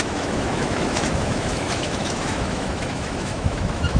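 Steady outdoor rush of wind with faint footfalls of walkers on a dirt woodland path, a few light ticks over an even hiss.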